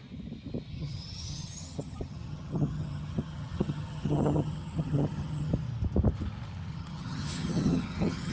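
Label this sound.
truck engine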